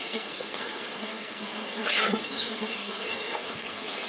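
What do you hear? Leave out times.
Flies buzzing close around the microphone in a steady hum.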